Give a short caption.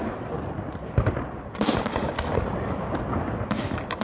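Aerial firework shells launching and bursting in quick succession.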